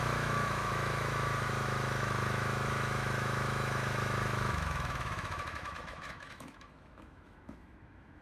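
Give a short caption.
Small Mitsubishi GM82P petrol engine (2.4 PS) on a walk-behind tiller running steadily.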